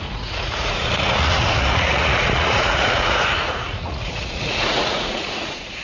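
Skis sliding and scraping over groomed snow, a hiss that swells about one and a half seconds in and eases off again by about four seconds, under a low rumble of wind buffeting the camera microphone.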